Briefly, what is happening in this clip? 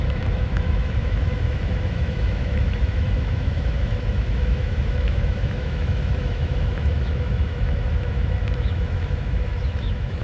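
Steady low rumbling outdoor noise with a faint steady hum, slowly fading.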